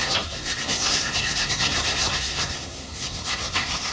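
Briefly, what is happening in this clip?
Hand-held wire brush scrubbing rust off a steel bumper reinforcement bar: a steady rasping scrub with a few short pauses.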